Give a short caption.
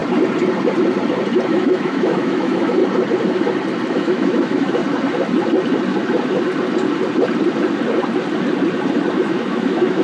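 Aquarium sponge filters bubbling, with water trickling steadily and faint small pops.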